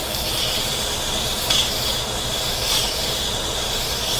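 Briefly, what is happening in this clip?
Fine 600-grit sandpaper rubbing against a maple burl sphere spinning on a wood lathe.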